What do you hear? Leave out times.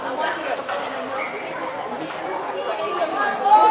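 Several people chatting at once in the stands of an indoor ice rink, their voices overlapping.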